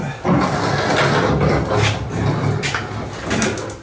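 Old electric water heater tank knocking and scraping against the wall and fittings as it is worked off its hooks and lowered by hand. There is a sharp knock about half a second in, then irregular rubbing and scraping.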